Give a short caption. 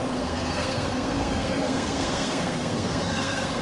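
Double-stack container train's well cars rolling past close by: a steady rumble and rattle of steel wheels on rail.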